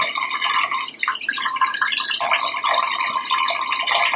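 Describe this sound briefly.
Kitchen tap running into a stainless steel sink while kitchen scissors are rinsed under the stream, with irregular splashes and clicks as the scissors are turned and handled.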